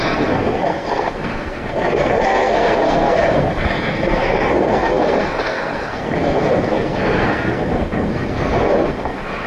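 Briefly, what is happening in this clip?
Skis hissing and scraping over packed, bumpy snow, swelling and fading through the turns, with wind rushing over the microphone.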